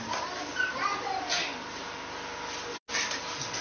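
Several people's voices talking and calling over one another, indistinct chatter with no clear words. The sound cuts out for an instant about three seconds in.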